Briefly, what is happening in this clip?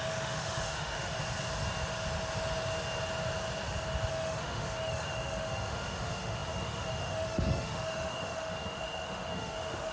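Turbofan engines of an Embraer E-Jet airliner running at taxi power as it taxis past: a steady rushing hum with a constant high whine over it, and a couple of brief light knocks.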